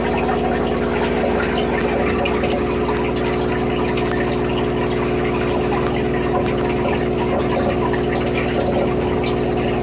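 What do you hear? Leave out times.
Aquarium water bubbling and trickling with a continuous patter of small drips and splashes over a steady low hum.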